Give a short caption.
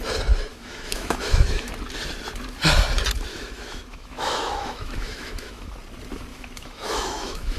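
Niner Jet 9 RDO full-suspension mountain bike ridden fast over dirt singletrack: tyres rolling on dirt and roots, with irregular clatter and knocks from the chain and frame.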